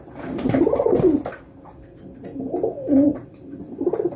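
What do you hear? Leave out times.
Feral rock pigeons cooing in repeated low bouts.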